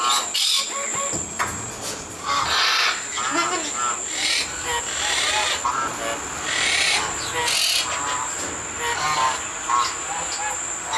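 Eclectus parrots calling during a courtship display: many short, soft, repeated pitched calls, with several harsh rasping squawks scattered through.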